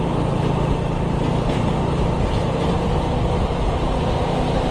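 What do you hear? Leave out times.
A small 97cc motorbike engine running while being ridden, over a steady rush of road and wind noise.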